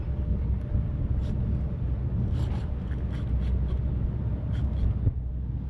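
Small boat's outboard motor running steadily in gear, mixed with wind buffeting the microphone, with a few brief knocks scattered through.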